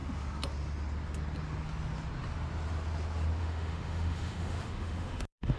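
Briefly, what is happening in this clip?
Road traffic and vehicles running nearby as a steady rumble, with several clusters of sharp clicks and knocks.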